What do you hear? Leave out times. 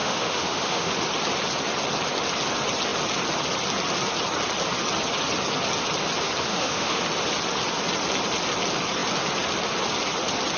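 Steady rain falling on tree leaves: an even hiss of rain with many small drop ticks, unchanging throughout.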